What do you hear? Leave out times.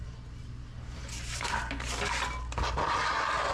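Hand tools clinking and knocking on metal at a car's transmission case: a socket and long-handled wrench being fitted to and worked on the transmission drain plug.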